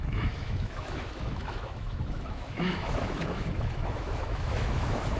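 Wind buffeting the microphone, with open-sea waves washing against a small boat's hull.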